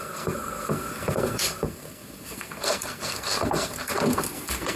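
Clicks, knocks and rattles of a graphics card being handled and reseated in an expansion slot of a bare Pentium II mainboard. A steady high-pitched whine cuts off suddenly a little under two seconds in.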